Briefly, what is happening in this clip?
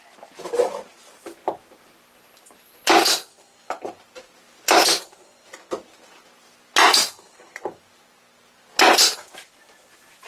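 Pneumatic brad nailer firing single shots into a curved wooden fascia strip.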